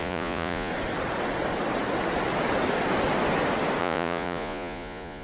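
Ocean surf washing in a steady hiss, swelling about two and a half seconds in and then fading away near the end.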